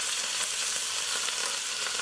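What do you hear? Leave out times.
Raw ox cheeks hitting hot butter in a cast-iron Dutch oven.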